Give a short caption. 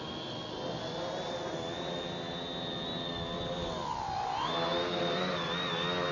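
HK X900 tricopter's electric motors and propellers whining steadily.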